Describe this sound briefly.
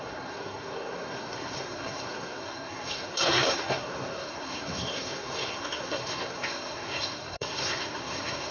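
Dishes and cutlery clinking in scattered bursts.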